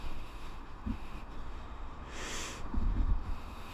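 Mountain bike tyres rolling slowly along a wet, slimy fallen log: a low rumble with a few knocks, and a short hiss a little past halfway.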